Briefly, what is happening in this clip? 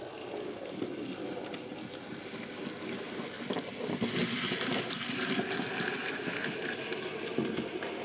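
Hitec HS-311 hobby servos swinging the barrier arms of a model-railway level crossing, a buzzing, rattling mechanical run.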